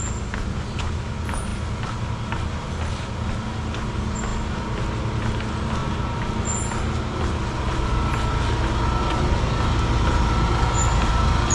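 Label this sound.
vehicle engine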